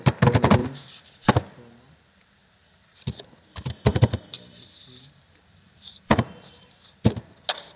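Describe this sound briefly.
Computer keyboard typing in short bursts of keystrokes, with pauses between the bursts.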